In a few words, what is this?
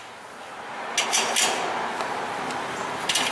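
impact wrench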